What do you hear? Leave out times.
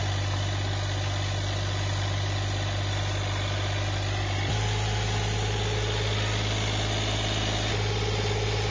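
Mini skid steer's engine running steadily, powering a hydraulic auger drilling into soil.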